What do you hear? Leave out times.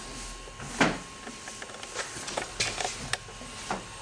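A few scattered knocks and taps from carpenters fitting plywood panels to a porch ceiling, muffled through a closed window.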